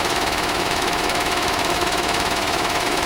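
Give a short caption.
8mm film projector running: a steady rapid mechanical clatter with a constant hum.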